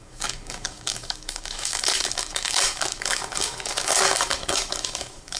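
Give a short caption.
Foil wrapper of a Donruss football card pack crinkling and tearing as it is opened by hand.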